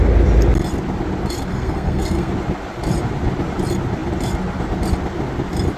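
Steady low mechanical rumble with faint light clicks about every half second or so; a loud deep drone cuts off suddenly about a second in.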